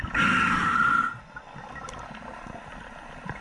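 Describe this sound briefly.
Scuba diver breathing underwater through a regulator.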